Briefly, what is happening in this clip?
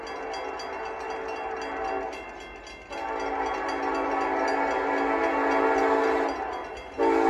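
Nathan K5LLA five-chime locomotive air horn on Union Pacific locomotives sounding for grade crossings: a short blast.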